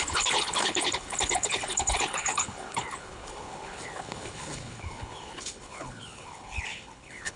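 African wild dogs twittering: a dense run of high-pitched chirps and squeals for about three seconds, then fainter, scattered chirps.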